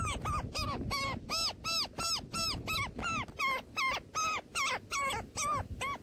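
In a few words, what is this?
roller chick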